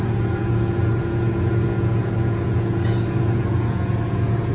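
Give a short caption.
A steady low mechanical hum, like a motor or machine running, holding level throughout.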